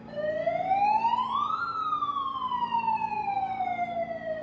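Siren wail from a handheld megaphone: one tone that rises for about a second and a half, then falls slowly.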